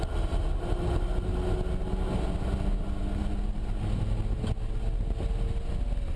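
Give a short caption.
Mazda RX-7's turbocharged rotary engine heard from inside the cabin under hard acceleration, its pitch climbing in two long pulls through the gears, over a steady low rumble of road and wind noise.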